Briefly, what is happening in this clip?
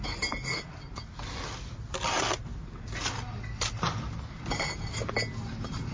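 Bricklaying: a steel trowel scraping and spreading mortar and tapping bricks down, with clay bricks clinking as they are taken from a stack and set on the wall, in many short, irregular knocks and scrapes over a steady low hum.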